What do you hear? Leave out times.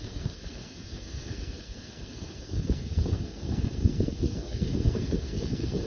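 Wind buffeting the microphone.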